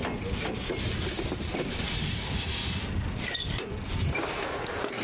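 Long metal rod scraping in and out of the launch tubes of a helicopter rocket pod, a rough rubbing with a few sharp knocks.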